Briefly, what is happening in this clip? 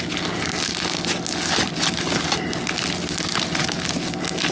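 Crunchy foam-bead slime being kneaded and squeezed by hand: a dense, irregular run of small crackles and crunches as the foam beads are pressed and rubbed.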